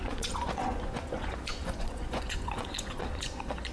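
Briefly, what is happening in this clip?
Close-up mouth sounds of chewing and crunching crisp hotpot greens (water spinach).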